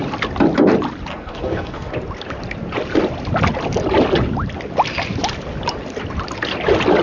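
Wind-driven waves slapping against the hull of a small aluminium boat, with wind on the microphone. Scattered clicks and knocks come through, including from a spinning reel being cranked while a fish is played on the rod.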